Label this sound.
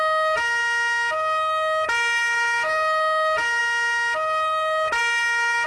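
siren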